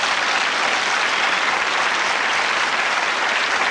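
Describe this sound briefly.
Studio audience applauding steadily, a dense, even clapping that starts abruptly and does not let up.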